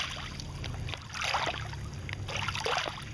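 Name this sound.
water lapping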